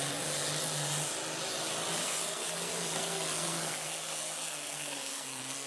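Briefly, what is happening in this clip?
Turbocharged John Deere Super Farm pulling tractor's diesel engine at full throttle, hauling a weight-transfer sled.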